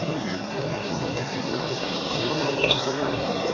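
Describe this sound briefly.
Outdoor garden ambience: small birds chirping in short, scattered calls over a steady background hiss.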